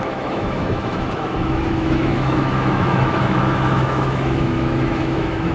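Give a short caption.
Tractor engine running steadily under way, heard from inside the cab as a constant low drone with a steady hum.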